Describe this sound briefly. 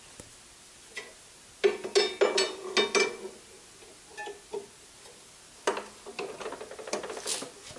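Metal clatter and clicks as a horizontal metal-cutting bandsaw's vise is set up and clamped on a steel go-kart axle.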